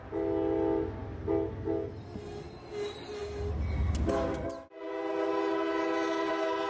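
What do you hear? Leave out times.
Locomotive air horns: several separate blasts.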